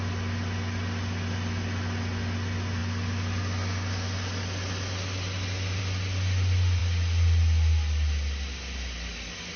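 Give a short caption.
Mazak Integrex 100-IV ST CNC turn-mill lathe running under power, with a steady hiss and a low hum.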